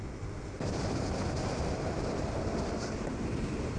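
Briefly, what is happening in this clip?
Motorcycle riding at road speed: a steady engine hum mixed with wind and tyre noise.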